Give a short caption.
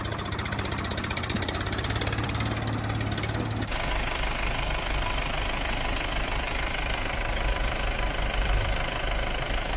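A heavy vehicle engine sound, running steadily with a fast knocking rhythm.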